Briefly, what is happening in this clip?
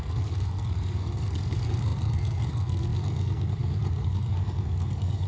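Car engine idling with a steady low rumble, holding an even level with no revving.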